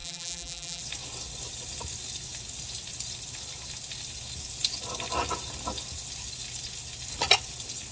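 Chicken and butter sizzling steadily in a frying pan, with a few sharp knife taps on a wooden cutting board as steamed Brussels sprouts are halved. Near the end the sizzle jumps louder.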